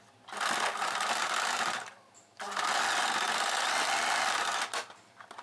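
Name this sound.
sewing machine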